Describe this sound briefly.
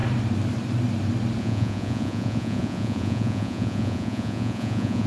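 Steady low hum of a running kitchen appliance, such as an extractor or cooktop fan.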